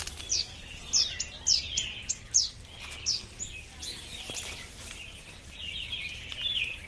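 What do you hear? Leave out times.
Small birds chirping: many short, quick calls repeated throughout.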